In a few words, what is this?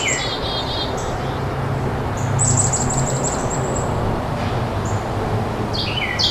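bird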